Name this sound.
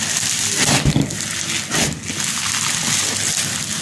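slime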